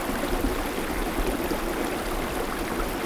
Soundscapes > Nature
Babbling Brook in Fern Canyon Redwoods
A babbling brook stream recorded in Fern Canoyn of the Redwoods on my Tascam D-05
Brook, Stream, Ambient, Natural, Water, Chill, ASMR, Foley, Redwoods, Rushing, Environment, Soothing, Current, Canoyn, Creek, Nature, Ambience